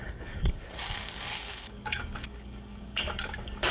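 A sharp click, a short hiss and a few small knocks, then near the end a loud burst of sizzling as beaten eggs cook in a hot nonstick frying pan.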